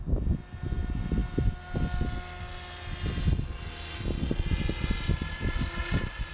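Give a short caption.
SAB Goblin 570 electric RC helicopter flying, its rotor and motor whine rising and falling in pitch as it moves about the sky. Gusty wind buffets the microphone underneath.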